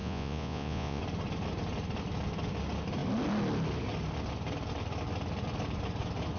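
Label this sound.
drag car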